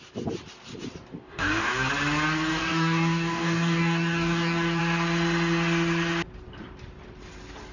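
A corded electric power sander spins up about one and a half seconds in to a steady hum and sands the fairing compound on a fiberglass hull for about five seconds, then cuts off suddenly. Before it, a few faint rubbing strokes of hand sanding.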